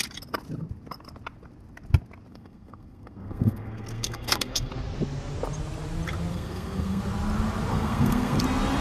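Light clicks and clatter of metal hand tools being set into wall-mounted cardboard holders. About three and a half seconds in, a swell of hiss and a slowly rising low tone builds steadily louder, then cuts off abruptly.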